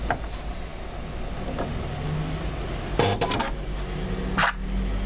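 Small metal clicks and taps of a sewing machine's presser foot and its screw being handled and tightened by hand: a few scattered clicks, with a louder cluster about three seconds in, over a steady low hum.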